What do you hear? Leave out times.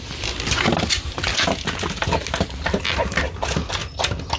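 A dog eating raw beef liver from a black plastic tray: quick wet chewing, smacking and licking, with the tray knocking on concrete.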